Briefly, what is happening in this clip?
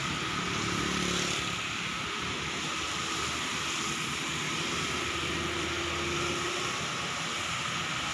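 Steady highway traffic on a rain-wet road: tyres hissing on wet asphalt.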